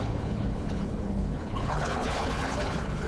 Helsinki, Finland - Port of Helsinki waves